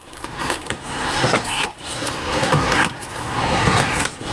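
Irregular clicking and rattling of a wooden elephant-riding seat and its fittings, jostling as the elephant walks.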